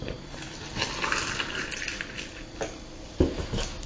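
Oat milk poured from a carton into a mug of puffed spelt cereal, a hiss of liquid filling the mug, followed by a single knock as the carton is set down on the table.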